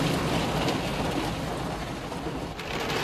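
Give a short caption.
Car driving in the rain: a steady hiss of rain and road noise, heard as several short clips joined by sudden cuts.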